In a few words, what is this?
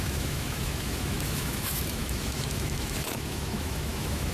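background noise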